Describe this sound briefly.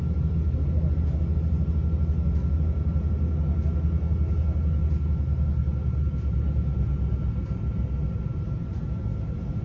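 Airliner cabin noise while taxiing.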